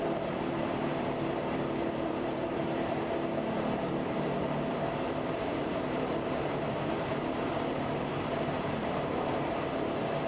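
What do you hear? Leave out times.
Il-14's right Shvetsov ASh-82T radial engine and propeller running steadily during a ground run, heard from inside the cockpit: a constant, even drone with a steady pitch.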